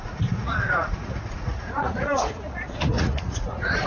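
Background voices of people talking, in short snatches about a second in and again a little past two seconds, over a steady low outdoor background, with a few light clicks.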